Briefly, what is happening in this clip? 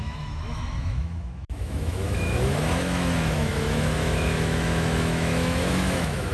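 Rally car engines.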